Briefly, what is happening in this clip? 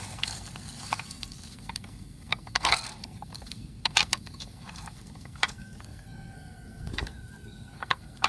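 Scattered sharp plastic clicks and knocks from a toy fire truck being handled and its parts moved, some in quick clusters, over a steady low rumble.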